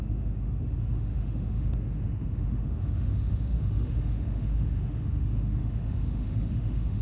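Low, steady rumble of road traffic heard from inside a car stopped at a red light, as cars pass in front.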